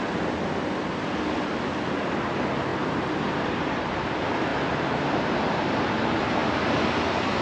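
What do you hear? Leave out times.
Steady city street traffic noise.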